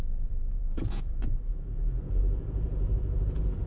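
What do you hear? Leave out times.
A car driving along a road: steady low engine and road rumble.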